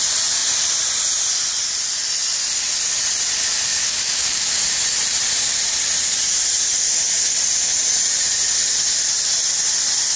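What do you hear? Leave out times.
Steady hiss of grain streaming from a Cornado grain spreader and raining onto the pile inside a filling grain bin.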